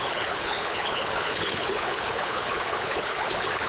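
Steady rushing of a mountain stream, with a few faint, sharp clicks in the middle.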